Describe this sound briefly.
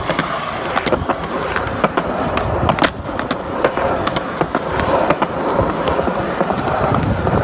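Skateboard wheels rolling on concrete with a steady grinding rumble, broken by several sharp clacks of the board popping and landing on the ground.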